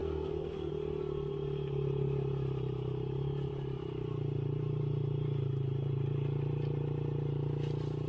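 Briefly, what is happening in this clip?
Small dirt bike engine, first ticking over with an even low pulsing.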